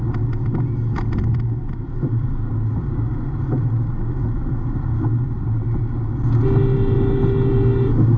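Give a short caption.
Steady engine and wet-road tyre noise heard inside a car driving in the rain.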